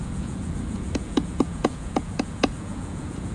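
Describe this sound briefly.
Woodpecker tapping at a dead tree trunk.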